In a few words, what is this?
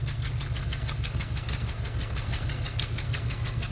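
boat engine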